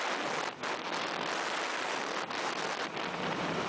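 Heavy wind buffeting the microphone on a motorcycle at highway speed, with the bike's road and engine noise underneath. The rush drops out briefly about three-quarters of a second in and again around two and a half seconds.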